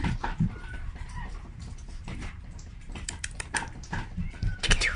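Samoyed puppy's claws clicking and tapping on wooden floorboards as it walks, in scattered bursts that grow busier in the second half, with a few faint short squeaks and a louder thump near the end.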